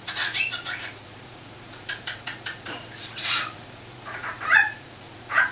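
Pet cockatiel chirping and squawking: a string of short, high, scratchy calls with brief pauses between them, including a quick run of clicky chirps a little after one and a half seconds in.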